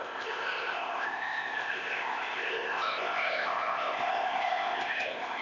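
Boxing crowd cheering and shouting after a knockdown, many voices overlapping, swelling slightly through the middle.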